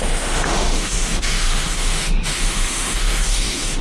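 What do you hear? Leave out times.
Aerosol spray paint can hissing as a graffiti tag is sprayed in long strokes, with a few brief breaks between strokes.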